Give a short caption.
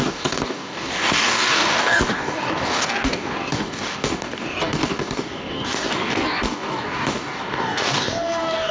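Aerial fireworks display.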